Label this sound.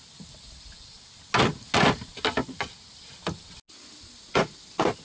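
knocks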